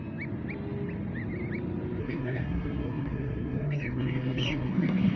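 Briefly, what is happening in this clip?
Newly hatched ducklings peeping.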